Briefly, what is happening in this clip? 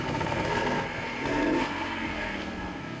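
Vintage trials motorcycle engine running steadily under load.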